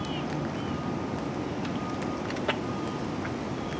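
Footsteps of a Tomb Guard sentinel's shoes on the marble plaza as he walks his post, heard as scattered sharp clicks, the loudest a little under three seconds in, over a steady outdoor hum.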